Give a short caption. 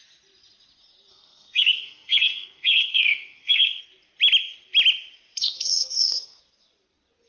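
A songbird singing in short, varied phrases of chirps, trills and whistled notes, some sweeping upward, broken by brief pauses.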